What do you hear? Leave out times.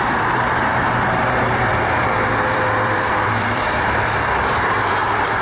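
Airbus A320 airliner's jet engines on landing.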